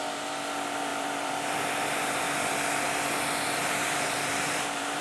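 QPT Q5 2500 W high-pressure washer running, its motor humming steadily under the continuous hiss of the pressurised water jet spraying into the air.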